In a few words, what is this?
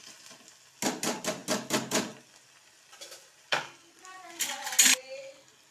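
masher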